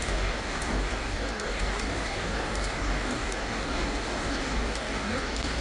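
Steady rain falling, an even patter with faint scattered drop ticks, and one sharp tick near the end.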